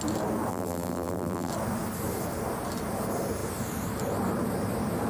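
Steady low rumble of outdoor background noise, like street traffic, running throughout.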